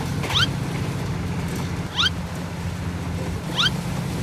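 Passenger train running, a steady low drone, with a short rising chirp repeated three times about every second and a half.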